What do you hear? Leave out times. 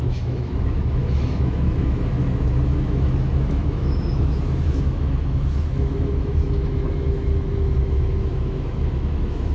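Bus engine and road rumble heard from inside a moving city bus, the engine note rising and falling as it accelerates and slows.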